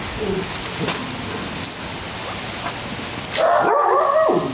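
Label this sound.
gas torch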